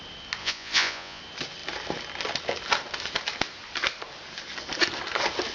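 Inflated latex modelling balloons being handled and squeezed by fingers: scattered short squeaks and crackly rubbing clicks of the rubber, growing busier in the second half.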